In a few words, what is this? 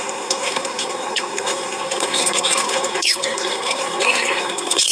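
plastic pipes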